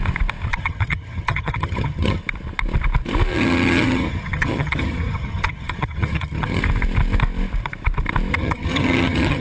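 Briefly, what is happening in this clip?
Dirt bike engine heard from the rider's helmet, revving up and falling back over and over as the throttle is worked along a rough trail, with many short knocks and clatter from the bumps.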